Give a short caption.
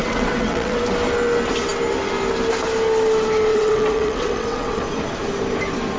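JR East 719 series electric multiple unit running, its motor whine (the 'jet sound') slowly falling in pitch as the train slows, over steady running noise with a few sharp clicks from the wheels.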